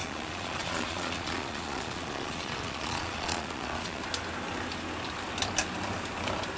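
HO-scale model freight train rolling along the layout's track, its small wheels giving irregular light clicks over rail joints and turnouts, with a faint steady hum underneath.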